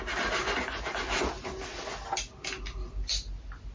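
A mail package being opened by hand, with packaging rubbing and rustling, then a few short, sharper scrapes and ticks in the second half.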